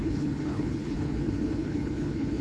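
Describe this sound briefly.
Cabin noise of a Boeing 757-200 taxiing: a steady low rumble from the engines at taxi power and the rolling aircraft, heard from inside the cabin.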